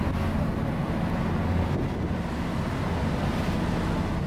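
A dive boat's engine running steadily under way, a low even hum, with water rushing and splashing along the hull and wind buffeting the microphone.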